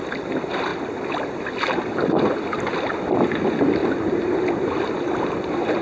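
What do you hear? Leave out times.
Water washing along the hull of a Grampian 26 sailboat under sail, with wind on the microphone and a few short sharp splashes against the hull.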